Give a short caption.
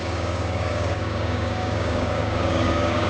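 Claas Jaguar 970 forage harvester with its Orbis 750 maize header chopping maize under load, with the tractor hauling the trailer alongside: a steady heavy drone with a constant hum.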